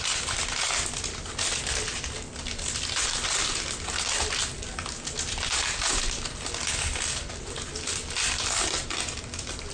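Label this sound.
card pack wrapper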